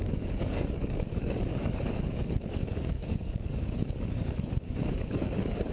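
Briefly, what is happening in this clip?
Touring motorcycle riding at road speed: a steady engine and road roar mixed with wind buffeting the microphone.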